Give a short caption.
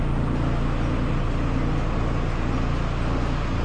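Truck engine running steadily, the truck that carries a hydraulic crane, its engine note shifting a few times.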